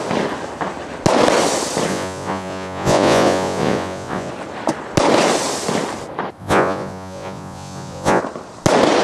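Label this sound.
fireworks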